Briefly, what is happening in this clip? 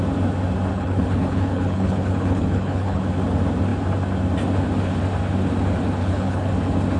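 Samsung WW90K5410UW washing machine and Hoover VTV581NC tumble dryer running side by side. The dryer's drum is tumbling a load of clothes, and together the machines give a loud, steady motor hum with a few faint clicks now and then.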